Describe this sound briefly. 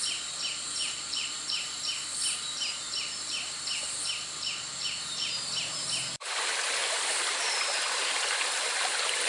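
Forest sounds in three hard-cut segments.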